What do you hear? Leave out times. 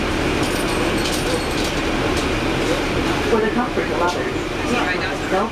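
Cummins ISL straight-six diesel engine and drivetrain of a 2011 NABI 416.15 transit bus, heard from the rear seats: a steady, loud drone, with a few brief rattles.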